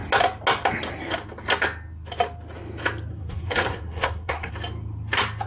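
Lawn mower self-propel cable and its plastic end fitting being pulled up through the mower's metal bracket and housing: a run of irregular sharp clicks and clacks, over a low steady hum.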